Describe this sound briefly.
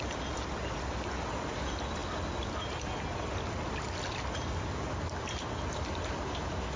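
Harbour water lapping and gurgling against the rocks of the shore, with small scattered splashes. A steady low rumble runs underneath.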